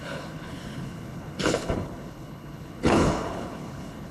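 Two sudden thumps over a low steady hum, the second, about three seconds in, the louder, each dying away over about half a second.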